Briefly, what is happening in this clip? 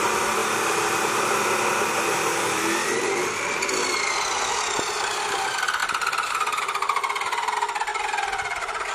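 Electric abrasive chop saw with a metal-cutting blade starting abruptly and cutting through half-inch round steel stock, running loud and steady with a wavering pitch.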